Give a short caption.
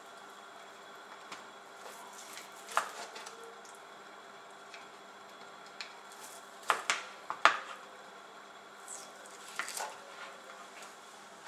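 Kitchen knife cutting through roasted pork ribs on a plastic cutting board.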